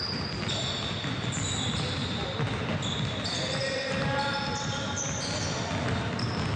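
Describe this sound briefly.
Several basketballs being dribbled at once on a hardwood gym floor, with voices mixed in.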